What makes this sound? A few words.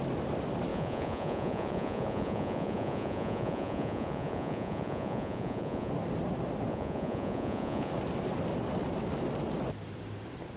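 water and wind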